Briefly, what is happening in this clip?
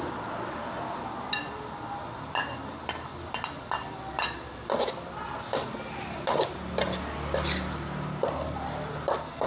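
Metal spatula scraping and knocking against a metal wok while stir-frying squid and cucumber.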